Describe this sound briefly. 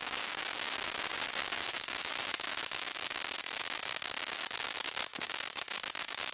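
Klasek Signature Vulkan 250 g ground fountain burning.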